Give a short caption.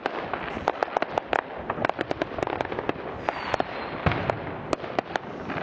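New Year's fireworks going off all over a town at once: a dense, unbroken crackle of firecrackers and bangs from rockets and aerial shells.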